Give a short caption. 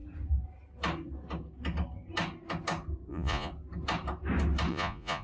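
Sharp, irregular clicks and rattles of mice clambering and jumping on the wire mesh of a glass-tank mouse trap.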